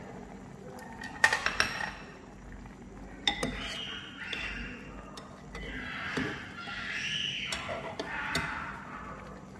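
A metal utensil clinks and knocks against a cooking pot several times as pieces of silken tofu are put into the simmering kimchi soup. The loudest clink comes about a second in.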